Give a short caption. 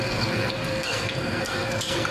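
Flour-battered tilapia pieces frying in hot oil in a steel wok: a steady, dense sizzle with many sharp crackles, and the scrape of a metal spatula turning the fish. A steady hum runs underneath.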